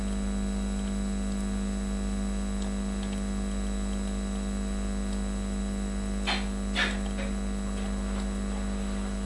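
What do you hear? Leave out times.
Steady electrical hum, one strong low tone with many fainter higher tones over it, with a few faint short clicks scattered through.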